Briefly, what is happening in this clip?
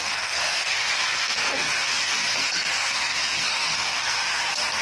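Raw chicken pieces sizzling in hot oil in an aluminium wok, stirred and turned with a metal spatula that knocks against the pan a few times. The chicken is being seared in sautéed garlic, onion and ginger.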